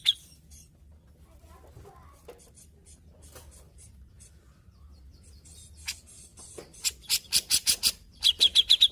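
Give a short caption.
Grey-cheeked bulbul (cucak jenggot) singing.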